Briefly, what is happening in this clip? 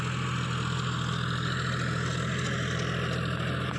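John Deere 5045D tractor's three-cylinder diesel engine running steadily under load, driving a rear-mounted rotary tiller (rotavator) through the soil.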